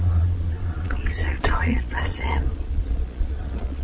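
A person whispering softly for a second or two, over a low steady hum.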